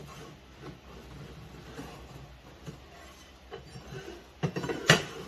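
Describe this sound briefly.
A steel knife blank being slid and scraped against a height gauge's scriber on a wooden bench, marking centre lines along the edge: uneven scraping and rubbing.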